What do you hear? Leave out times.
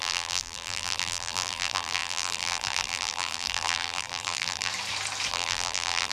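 Chicken pieces in a starch-and-flour coating deep-frying in a pot of hot oil.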